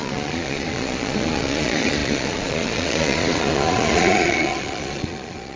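PESA Elf EN76 electric multiple unit running past along the platform, its wheels rolling on the rails, then fading as the last car goes by about four and a half seconds in.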